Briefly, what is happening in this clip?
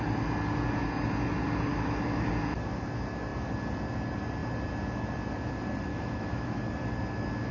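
2004 Goodman PHK036 3-ton packaged heat pump running in cooling mode: a steady hum from the compressor with the rush of air from its condenser fan.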